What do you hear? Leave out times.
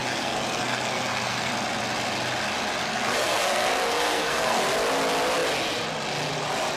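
Nitro drag-racing car's engine running at a steady idle.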